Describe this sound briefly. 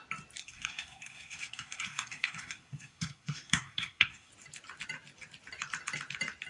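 Spoon stirring a thick flour-and-vinegar paste in a small ceramic bowl, making quick, irregular clicks and scrapes against the bowl as the mixture is worked into a cream.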